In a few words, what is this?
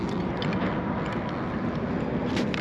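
fish splashing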